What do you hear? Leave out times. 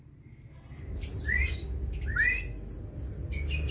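Sunbirds chirping: runs of short, very high, sharp chirps with a few rising whistled notes among them.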